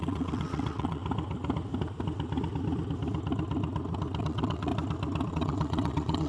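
A 2008 Harley-Davidson Street Bob's Twin Cam V-twin idling steadily with a rapid pulsing beat.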